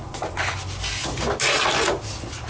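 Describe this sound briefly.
A sheet of cardstock being slid out from a stack of paper and handled.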